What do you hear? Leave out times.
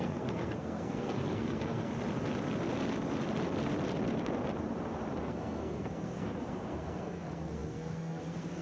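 Snowmobile engine running under way, with wind noise on the microphone.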